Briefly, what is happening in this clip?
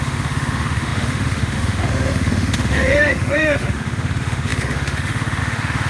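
Steady low rumble of the engine of the vehicle the recording is made from, driving along a street.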